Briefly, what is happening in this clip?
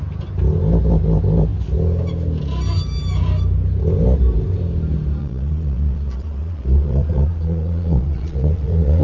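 Volkswagen Polo TSI petrol engine and exhaust running at low revs while the car manoeuvres at walking pace, the revs and loudness rising and falling with light throttle.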